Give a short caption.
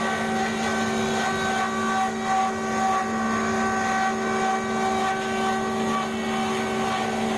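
Beaver sawdust-making machine running steadily, a loud constant hum with several high steady whining tones as it blows out sawdust.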